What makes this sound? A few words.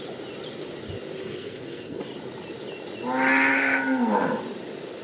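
cow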